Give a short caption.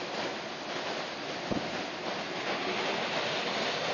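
Heavy rain downpour with strong wind through tree foliage.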